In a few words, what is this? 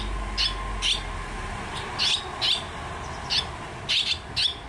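barn swallow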